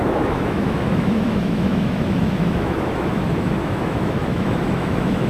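Battery-powered electric RC airplane's motor and propeller running steadily in flight: a continuous low drone mixed with rushing air noise.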